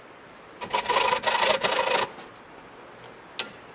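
A steel nail rivet in a wooden knife handle being trimmed with a metal hand tool: short, rapid strokes for about a second and a half. A single sharp click follows near the end.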